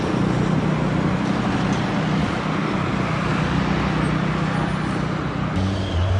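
City street traffic: a steady wash of road noise with a low engine hum, which drops to a deeper hum about five and a half seconds in.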